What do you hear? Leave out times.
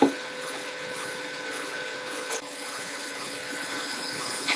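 Pine beams and hand tools being handled on a wooden workbench: scattered sharp wooden knocks and taps, some in quick pairs, with pencil scratching as lines are marked on the timber. A steady hum runs underneath.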